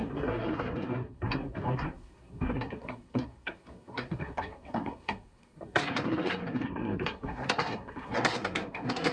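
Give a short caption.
Anchor rode being fed down into a sailboat's chain locker: continuous rubbing and scraping with frequent knocks as it slides in and piles up against the locker's sides.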